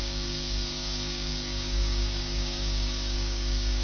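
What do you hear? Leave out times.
Steady electrical mains hum, low-pitched and unchanging, with a faint hiss above it and no other sound standing out.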